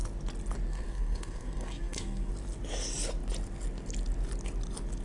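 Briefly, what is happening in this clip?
Close-miked eating sounds: biting into and chewing fried chicken wings coated in BBQ sauce, with scattered crunches and mouth clicks. A steady low hum runs underneath.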